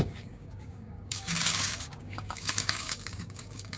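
A crinkling rustle lasting under a second, followed by a run of light clicks and taps.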